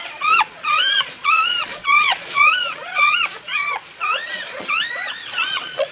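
A day-old miniature pinscher puppy crying: a fast run of short, high-pitched squeals, about three a second, each rising and then dropping.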